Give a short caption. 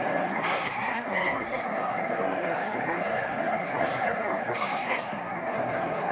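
Steam sawmill machinery running.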